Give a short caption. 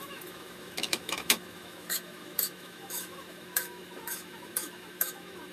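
Metal spoon stirring chicken adobo in an aluminium wok.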